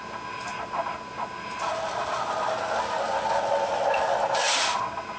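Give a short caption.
Linear servo motor axis homing: a few light clicks.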